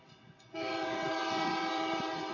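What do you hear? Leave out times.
Lake State Railway diesel locomotive's multi-chime air horn sounding three blasts, the last the longest, as the train approaches on a street-running track.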